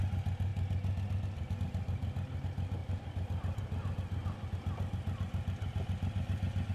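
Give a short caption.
Suzuki Boulevard M109R's 1,783 cc V-twin idling steadily.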